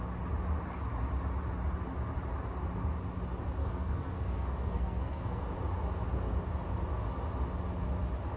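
Cabin noise of a Siemens S700 light rail car running between stops: a steady low rumble of the wheels on the rails with a steady low hum underneath.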